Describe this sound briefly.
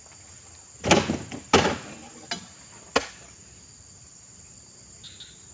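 Oil palm fresh fruit bunches being loaded onto a truck with a hook spike: about a dozen irregular knocks and heavy thuds.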